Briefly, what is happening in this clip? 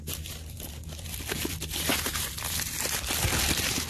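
Plastic bubble wrap crinkling and tearing as it is cut open and pulled off packages.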